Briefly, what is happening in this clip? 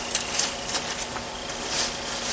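Paper shop towel rubbed over a freshly tapped steel part to wipe off tapping oil: faint, soft swishing strokes with a few light brushing ticks.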